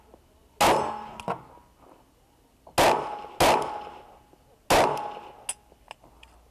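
Four shots from a Glock pistol: a single shot about a second in, a quick pair near the middle and another single shot about five seconds in, each followed by a ringing echo that dies away. A few faint sharp ticks follow the shots.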